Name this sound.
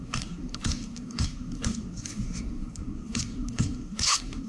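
knife chopping wood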